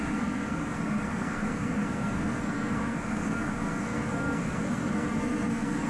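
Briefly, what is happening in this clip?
Ship's engine-room machinery running steadily: a low drone with a few faint, steady, higher whines above it.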